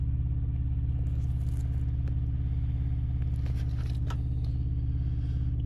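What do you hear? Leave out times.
A diesel engine idling steadily, a low, even hum with no change in speed.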